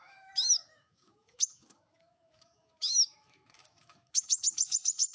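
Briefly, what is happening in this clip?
Male brown-throated sunbird calling persistently. Its sharp high chirps come first in quick clusters of two to four.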